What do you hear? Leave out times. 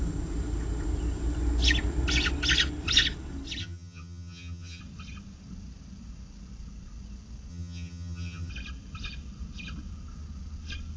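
Peregrine falcon chicks begging for food: many short, high-pitched calls in quick irregular runs over a steady low hum.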